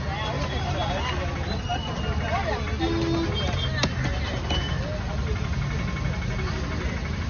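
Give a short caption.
Busy outdoor market din: a steady low rumble under background voices, with a few sharp knocks of a heavy knife chopping fish on a wooden block.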